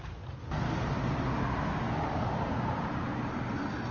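Street traffic noise: a steady rush of road noise that starts abruptly under a second in.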